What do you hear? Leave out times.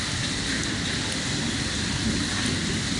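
Steady rain falling on a wet courtyard, with caged birds calling over it.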